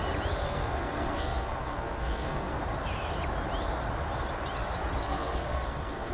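Outdoor summer ambience: a steady background rush with scattered short, rising bird chirps, including a quick run of chirps about four and a half seconds in. Everything fades out near the end.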